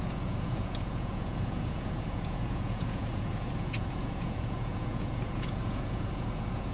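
Steady low hum of an idling vehicle engine heard from inside the cab, with a few faint clicks of a plastic fork against a food container.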